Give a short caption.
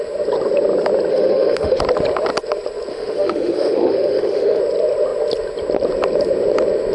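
Muffled underwater noise heard through a camera's waterproof housing.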